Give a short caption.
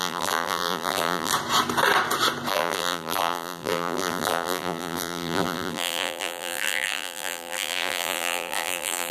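Scissors snipping through a thin cardboard cereal box.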